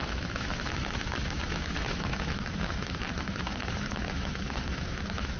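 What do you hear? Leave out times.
Steady rain falling, with a dense patter of drops striking hard surfaces and a low, steady rumble beneath.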